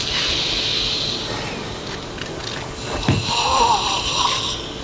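Film audio of a man straining, with wheezing, snoring-like breaths over a steady rushing hiss, as the character starts to swell up. A sharp click sounds a little past halfway.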